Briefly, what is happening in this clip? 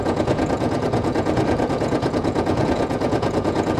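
Brother PE800 embroidery machine stitching out a design at speed: a steady, rapid clatter of the needle and hoop drive.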